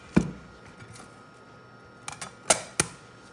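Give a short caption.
Handling clicks and knocks as a UHF CB radio's case and chassis are fitted back together on a workbench.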